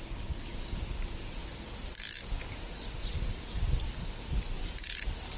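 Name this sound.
bell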